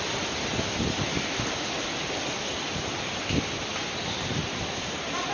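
Steady hiss of heavy rain heard from under shelter, with a few soft low thumps, the loudest about three seconds in.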